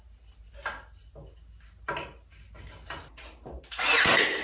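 Thin wood strips handled with a few light taps, then near the end a cordless brad nailer fires once: a short whir building up to a sharp crack as it drives a brad into the wood.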